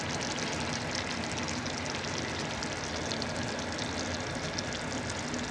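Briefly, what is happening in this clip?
Water in a pan on a gas stove heating toward the boil: a steady hiss with many faint quick ticks of small bubbles forming.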